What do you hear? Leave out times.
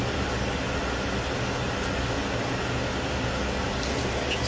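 A steady low background hum.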